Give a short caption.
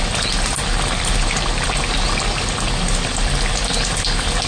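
Keema spring rolls frying in hot oil, well browned and nearly done: a steady sizzle with scattered pops and crackles.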